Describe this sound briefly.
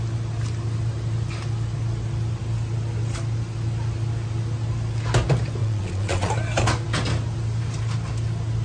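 Noodles being tossed by hand in a large stainless-steel mixing bowl and lifted into smaller steel bowls, with several sharp clinks and knocks of steel bowls. A steady low machine hum runs underneath.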